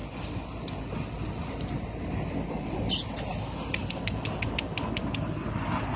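Steady low rumbling background noise, with a quick run of about eight sharp clicks, roughly six a second, around four to five seconds in.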